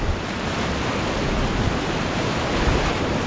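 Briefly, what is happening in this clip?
Whitewater rapids rushing around a kayak, heard from a camera on the boat.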